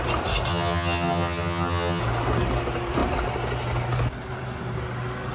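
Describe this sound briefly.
HO-scale Athearn Blue Box F7 model locomotive running along the track hauling double-stack container cars: a steady hum with light clicking and clatter from the wheels on the rails.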